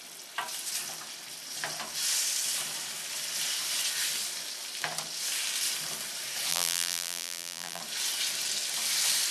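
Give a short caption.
Fried potatoes and baby corn sizzling in a stainless steel pan in a honey and Szechuan sauce glaze while a wooden spoon stirs them. The sizzle swells and eases with the stirring, with scattered light knocks of the spoon against the pan.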